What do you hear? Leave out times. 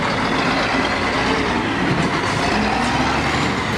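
Caterpillar 966H wheel loader's six-cylinder diesel engine running hard as the bucket pushes into rubble, with occasional sharp clatters of broken masonry.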